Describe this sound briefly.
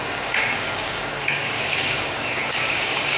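Close-up eating sounds.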